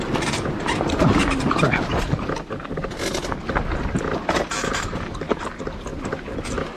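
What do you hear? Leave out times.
Cyrusher XF900 fat-tire e-bike jolting slowly over rocks and roots on a technical trail descent: irregular knocks, clatters and rattles from the tires, frame and drivetrain.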